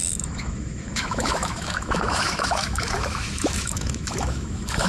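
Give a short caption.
Lake water sloshing and splashing around anglers wading waist-deep.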